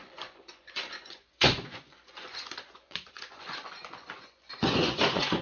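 Clear plastic bag crinkling and small loose metal chainsaw parts clicking and clinking as they are handled and shaken out of it, with a sharp click about one and a half seconds in and a longer crinkle near the end.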